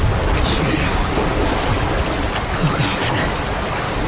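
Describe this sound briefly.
Fast-flowing creek rushing steadily.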